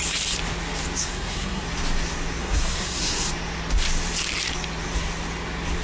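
Paper towel rubbing and wiping over plastic sheeting and paper, with scattered rustles and a few soft bumps.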